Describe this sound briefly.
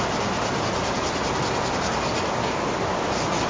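Carbon pencil scratching and rubbing on drawing paper in quick, repeated short strokes, faint over room hiss.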